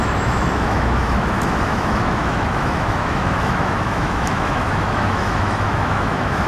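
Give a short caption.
Steady freeway traffic noise, with a low diesel drone from a Metrolink train running on the tracks below the overpasses.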